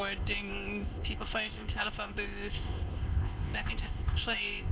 udo noll talks at Tuned City - Udo Noll talks at Tuned City
15 July, 15:57